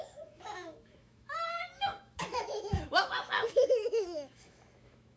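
Toddler laughing in repeated bursts of high-pitched giggles, in three bouts and loudest about two and a half to four seconds in, with a soft thump about two and a half seconds in.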